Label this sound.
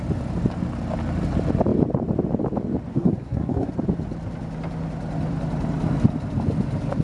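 truck engine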